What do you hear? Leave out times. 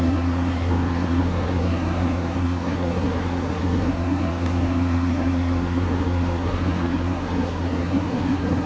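Marine travel lift running steadily as it hoists a catamaran in its slings, a constant low mechanical drone.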